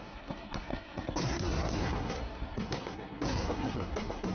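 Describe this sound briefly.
Aerial firework shells bursting in quick succession: many sharp bangs in dense clusters, with rumbling and crackle between them.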